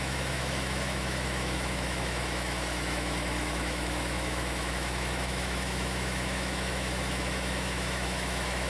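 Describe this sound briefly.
Hanta Iron Works band sawmill running steadily, its blade cutting through a trembesi log on the carriage.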